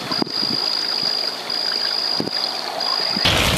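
A faint, steady high-pitched whine that breaks off briefly now and then, over a soft hiss with scattered small ticks. Near the end it gives way to louder rustling and crunching of footsteps through dry leaf litter.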